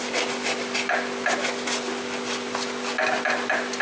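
Kitchen knife sawing through a baked bread roll with a browned crust, a series of short, irregular strokes as it is cut open. A faint steady hum runs underneath.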